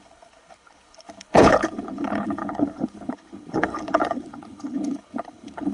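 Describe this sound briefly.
Underwater sound picked up by a camera mounted on a speargun. It starts nearly silent with faint clicks.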